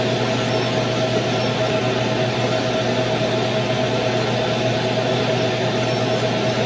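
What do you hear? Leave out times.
Laser engraver running as its spot traces the outline of a plastic plate: a steady fan-like rush with a constant mid-pitched hum, unchanging throughout.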